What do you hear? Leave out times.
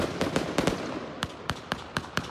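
Pyrania 144-shot consumer firework battery firing: a rapid, continuous run of launch pops and aerial bursts.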